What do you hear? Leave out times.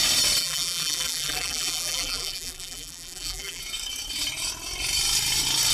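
Lutz Hielscher steam gondola model running under steam: a steady hiss with a whirring that rises and falls in pitch, over constant metallic rattling and clinking. The clatter comes from the loosely fixed pillars, which the moving gondola keeps banging into.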